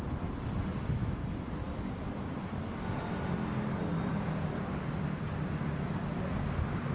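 Road traffic noise picked up by a microphone outside a moving car: a steady low rumble of engines and tyres, with a low engine hum settling in from about halfway through.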